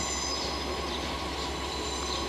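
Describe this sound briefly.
Wheels of loaded Hoki 800 ballast hopper wagons squealing against the rails in three high-pitched spells as the wagons are shunted slowly, with a few sharp clicks from the wheels and a steady low rumble underneath.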